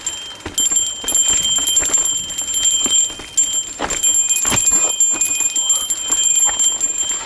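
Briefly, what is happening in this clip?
Mountain bike rattling down a rocky downhill trail.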